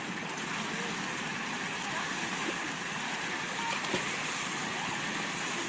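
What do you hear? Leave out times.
Steady rush of water running down a wide water slide and pouring into a swimming pool, with faint voices of bathers in the background.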